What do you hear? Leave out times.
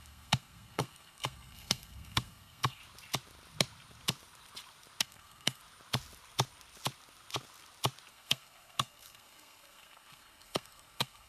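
Stone pestle pounding red chili peppers in a stone mortar.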